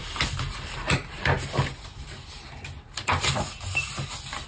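Pages of a picture book being turned back and forth by hand, with a handful of short papery flaps and rustles.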